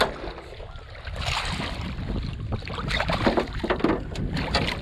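Hooked striped bass thrashing and splashing at the water's surface right beside the boat, a run of irregular splashes from about a second in. Wind rumbles on the microphone underneath.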